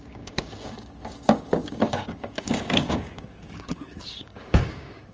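Kitchen handling sounds: scattered clicks and knocks of things being picked up and set down on a counter, with a louder low thump about five seconds in.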